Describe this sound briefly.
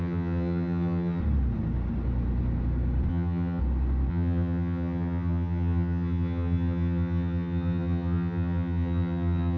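Scania N113DRB double-decker bus's 11-litre straight-six diesel engine running under way, heard from the upper deck, with a faint high whine that slowly rises in pitch.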